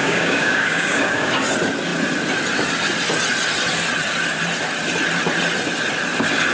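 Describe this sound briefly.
Railway carriage rolling along the track, heard from an open window: a steady din of wheels on rail with a constant high-pitched whine.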